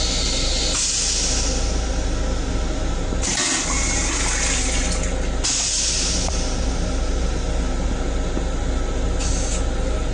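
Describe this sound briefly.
M7 railcar toilet flushing.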